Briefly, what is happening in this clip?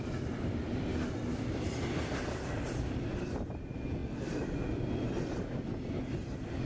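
CSX double-stack intermodal freight train's well cars rolling over a steel plate-girder bridge: a steady, loud rumble of wheels on rail with a rhythmic clickety-clack.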